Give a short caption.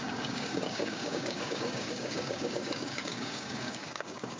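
Eggs sizzling and spattering in hot oil in a wok, with a metal ladle scraping and stirring them against the pan.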